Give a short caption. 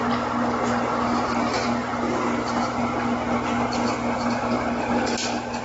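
Aquarium equipment running: a faint, steady electric hum with a soft bubbling, water-like hiss beneath it, and a few light clicks.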